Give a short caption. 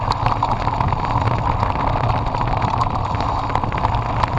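Mountain bike rolling over a stony dirt track: a steady rumble and crunch from the tyres, with many small rattling clicks from the bike.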